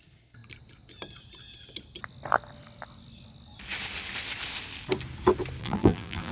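Small splashes and clicks of a hand swishing sticky rice in a bowl of water, over a thin steady chirp of crickets. Then a loud burst of hiss from a charcoal and wood fire. Then a stone pestle pounding tomatoes in a stone mortar, several heavy knocks.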